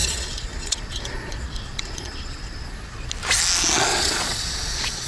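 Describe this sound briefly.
Wind rumbling on the microphone outdoors on open water.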